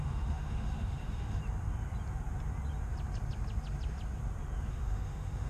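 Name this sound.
bird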